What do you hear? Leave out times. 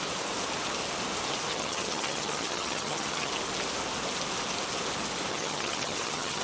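Steady rain: an even hiss of rainfall with a few scattered drop ticks.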